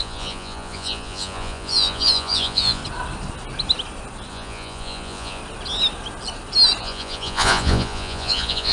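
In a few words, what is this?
finch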